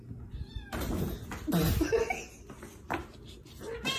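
A kitten mewing in short, high cries, with rustling and scuffling around it and a louder scuffle about one and a half seconds in.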